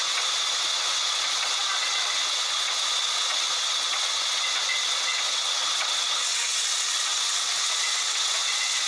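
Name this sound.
band saw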